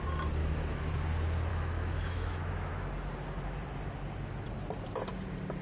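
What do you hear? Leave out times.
Metal clinks and knocks from handling a single-phase electric motor and hand tools.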